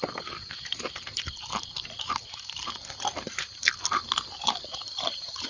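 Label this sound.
insects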